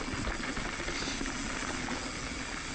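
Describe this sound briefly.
Full-suspension mountain bike rolling down a dirt singletrack: a steady rush of tyre and wind noise, broken by frequent short knocks and rattles as the bike goes over bumps.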